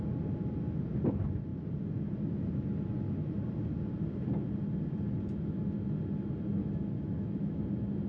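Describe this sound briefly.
Steady cabin roar of a Boeing 787 in its climb after takeoff, heard from a window seat over the wing.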